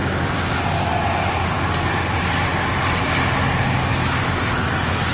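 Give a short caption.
Truck engine running steadily at a low, even pitch, holding about the same speed throughout.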